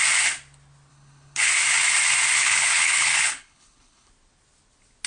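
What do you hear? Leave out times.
The model two-post car lift's 12 V electric motors with 3D-printed nylon planetary gearboxes, driving the lift's threaded shafts with a hissing whir.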